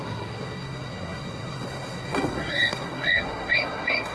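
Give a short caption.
Birds calling.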